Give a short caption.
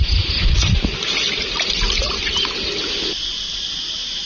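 A steady, high insect chorus drones at two pitches throughout.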